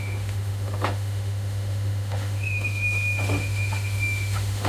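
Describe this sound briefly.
Wooden spatula stirring diced snake gourd in a nonstick frying pan, with scattered knocks and scrapes against the pan and light sizzling, over a steady low hum.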